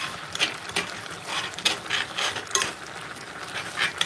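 Metal spoon stirring stew in an aluminium pot, scraping and clinking against the pot at irregular moments over a light hiss.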